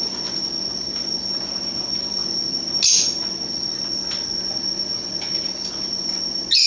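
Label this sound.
lovebird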